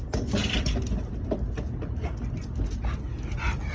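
Dog panting, with one sharp knock about a third of a second in.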